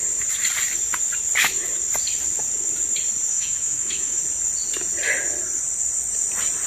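Steady high-pitched drone of rainforest insects, with a few faint taps of footsteps on a log footbridge.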